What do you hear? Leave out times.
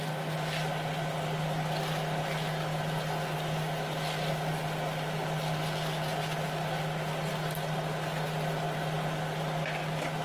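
Kitchen cooking sounds.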